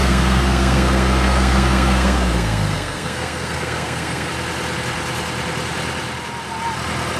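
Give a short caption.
Heavy truck's diesel engine running close by at a steady low pitch.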